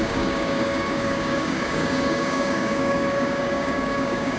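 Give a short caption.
Mercedes-Benz Axor rail-cleaning truck running along tram rails on its rail guide wheels: a steady, loud mechanical drone from its engine and cleaning equipment.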